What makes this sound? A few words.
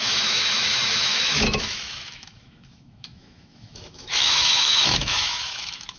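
power tool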